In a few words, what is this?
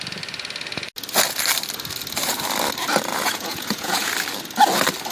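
cabbage leaves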